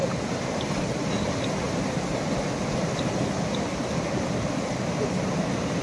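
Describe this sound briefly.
Steady rushing of a stream flowing over rocks.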